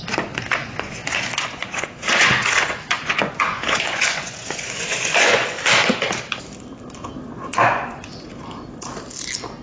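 Plastic vacuum-seal packaging of a salmon fillet being peeled apart and pulled open, with repeated crinkling and tearing of the film, followed by a couple of sharper knocks.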